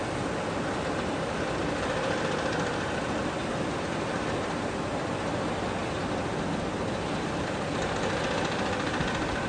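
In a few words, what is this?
printing machine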